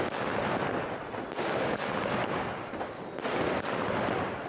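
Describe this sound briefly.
Argento Fireworks 'Veronica' 13-shot 30 mm cake firing shot after shot. The stars break into dense, continuous crackling that swells with each shot.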